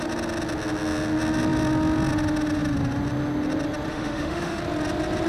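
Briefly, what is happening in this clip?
Steady whine of a radio-controlled model's electric motors and propellers, heard close up from on board. The pitch dips slightly.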